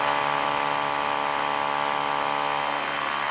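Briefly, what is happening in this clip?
DeWalt 20V Max cordless rotary hammer drilling into a cement block wall.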